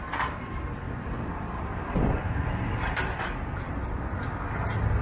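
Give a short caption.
Street traffic rumbling steadily, with keys clipped at a walker's waist clinking close to the microphone in irregular sharp clicks.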